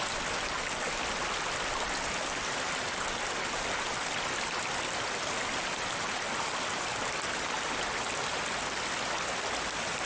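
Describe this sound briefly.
Steady rain.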